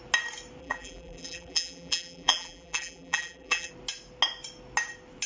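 Metal spatula tapping repeatedly against a ceramic plate, about two to three sharp clinks a second, each with a brief ringing tone, as powder is knocked off the plate into a sieve.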